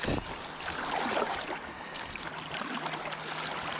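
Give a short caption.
River water sloshing and splashing around a floating hard plastic case as it is pushed under and bobs back up, over the steady rush of the river.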